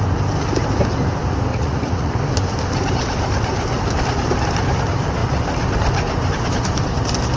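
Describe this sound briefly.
Feral rock pigeons cooing low as they crowd together feeding, with a few short clicks over a steady background noise.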